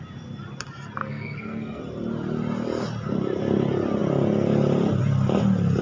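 A motor vehicle's engine passing on the road, growing steadily louder as it approaches. A light click comes about half a second in.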